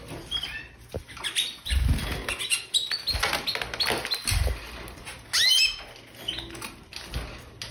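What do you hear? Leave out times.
Red factor canaries fluttering their wings as they hop and fly about the cage, with scattered light taps from the birds at the seed dishes and a few short high chirps.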